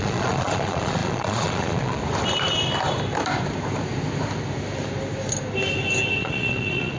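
Cardboard box of an aquarium heater being handled and opened, with a string of sharp clicks and knocks from the packaging in the first few seconds, over a steady background noise.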